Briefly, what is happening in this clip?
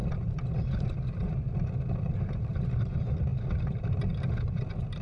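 Steady low rumble of water and wind noise as a Prindle 16 sailing catamaran moves through the water, heard close to the hull, with frequent light knocks and slaps throughout.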